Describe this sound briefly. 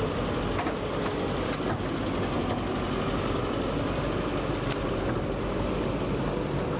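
JCB 3DX backhoe loader's diesel engine running steadily as the machine digs and carries wet mud.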